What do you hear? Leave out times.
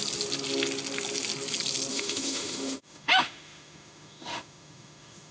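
Small dog yapping at a horse: many sharp, short, high barks, mostly in quick runs of two to five.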